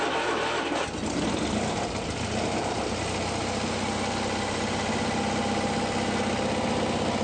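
Simplicity 7117 garden tractor's gas engine being cold-started with a battery charger boosting the battery. The starter cranks it until it catches about a second in, then the engine settles into a steady idle.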